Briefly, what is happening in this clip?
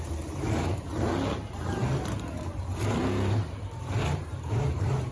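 Monster truck engine revving hard, its pitch rising and falling again and again as the driver works the throttle.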